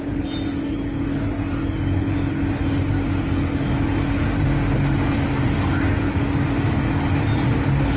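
A steady low hum under a deeper rumble that grows louder near the end.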